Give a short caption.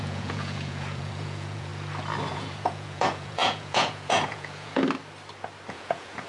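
Hammer tapping the cylinder of a Polaris 400 two-stroke engine to break it loose from the crankcase.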